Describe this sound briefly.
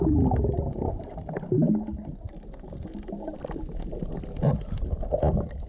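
Muffled water noise picked up underwater: uneven low rumbling and gurgling with frequent short knocks and splashes as a snorkeller swims over a reef.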